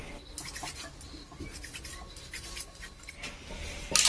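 Cotton cloth strips being handled: faint rustling and a few light knocks, with a louder brief rustle about four seconds in.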